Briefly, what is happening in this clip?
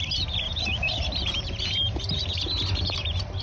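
A group of three-week-old blue-breasted quail (king quail) chicks cheeping in many short, quick high chirps while they feed, over a steady low rumble.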